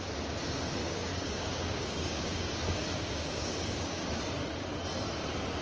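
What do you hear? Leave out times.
Steady din of a truck assembly plant floor: an even rumble and hiss with no single distinct event.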